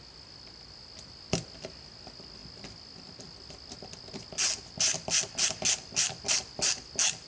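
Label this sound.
ratcheting screwdriver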